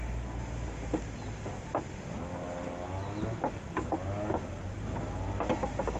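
Bamboo slat bed creaking and clicking under a person's weight as he leans back and lies down on it. Sharp clicks are scattered through, with drawn-out creaks in the middle and near the end.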